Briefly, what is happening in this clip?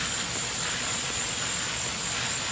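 Steady outdoor night-time ambience: a continuous hiss with a constant high-pitched whine over it and a few faint ticks.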